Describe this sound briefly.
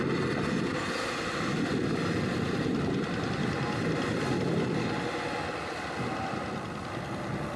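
Kubota M6040SU tractor's diesel engine running steadily under load while it pulls a cultivator through wet mud.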